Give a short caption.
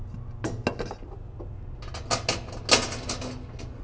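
Small metal parts clinking and tapping in irregular clusters as bolts, spacers and a catalytic converter shield plate are handled and fitted under a car, over a faint steady low hum.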